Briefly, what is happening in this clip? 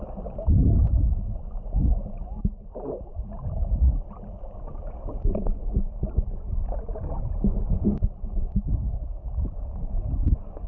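Muffled underwater sound picked up by a camera held under the sea surface: a dull, low rumble of moving water with scattered clicks and gurgles, and no high tones.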